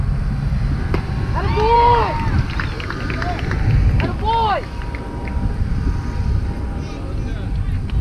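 Two long, drawn-out shouted calls, from players or fans at a youth baseball game, about one and a half seconds in and again near the middle. A steady low rumble of wind on the microphone runs throughout, and there is a single sharp knock just after half a second in.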